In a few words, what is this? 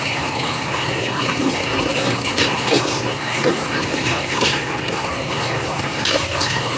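spoon on pot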